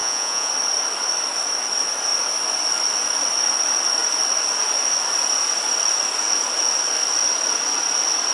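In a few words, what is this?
firework flare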